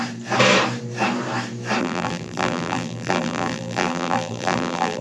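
Electrolux LBU15 top-loading washing machine starting its spin cycle: a steady motor hum with a regular swish about three times every two seconds as the basket turns.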